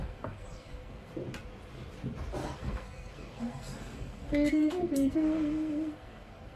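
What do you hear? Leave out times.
Scattered light clicks and knocks.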